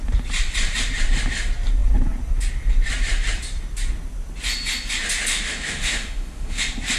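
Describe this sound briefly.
Close-up movement of a player creeping along a corridor with debris on the floor.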